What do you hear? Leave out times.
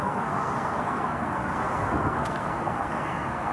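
Steady hum of distant road traffic: an even, low rush with no separate events standing out.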